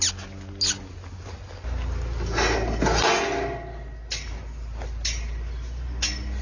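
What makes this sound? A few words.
cattle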